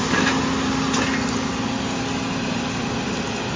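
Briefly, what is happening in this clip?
Tracked hydraulic excavator's diesel engine running under load while digging, its note stepping up and down as the hydraulics work, with a whine that comes and goes.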